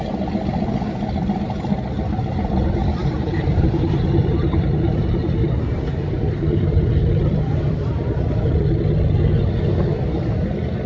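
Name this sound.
boat engine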